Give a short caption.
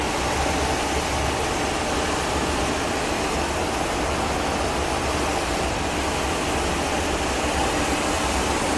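Three-phase electric mini rice dryer running: its blower fan and grain elevator make a steady mechanical hum with a faint steady whine in it, unchanging throughout.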